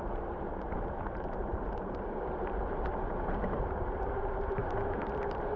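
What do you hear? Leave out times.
Mountain bike rolling along a road: steady tyre and wind noise on the microphone, with a hum that drifts slowly up and down in pitch.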